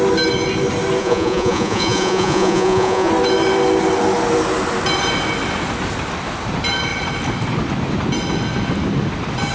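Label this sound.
steam train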